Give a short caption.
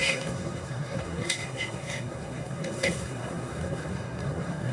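Egg paratha frying on a flat iron griddle, with a light sizzle over a steady hum. A metal spatula scrapes and clicks against the griddle a few times as it lifts the paratha.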